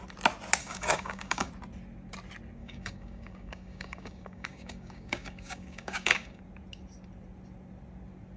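Rigid clear plastic blister packaging crackling and clicking as it is handled and opened by hand and a die-cast toy car is lifted out of its tray: dense crackles at first, then scattered sharp clicks, and a last loud crinkle about six and a half seconds in.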